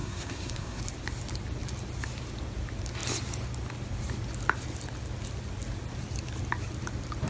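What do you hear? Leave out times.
Shiba Inu licking, nibbling and sucking on a person's fingers: soft wet mouth clicks and smacks at irregular intervals.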